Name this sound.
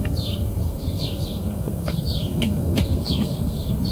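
bird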